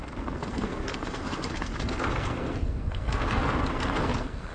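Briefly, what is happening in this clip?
Mountain bike tearing down a rough downhill track, heard from a camera on the rider or bike: heavy wind buffeting on the microphone over tyres rolling on dirt and rock, with the bike rattling and knocking over bumps.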